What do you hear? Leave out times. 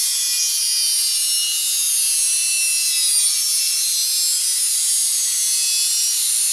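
Angle grinder with a cutting disc slicing through a steel bracket clamped in a vise. The motor starts abruptly and runs steadily under load.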